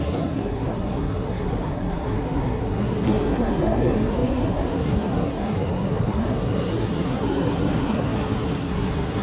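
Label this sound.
ocean surf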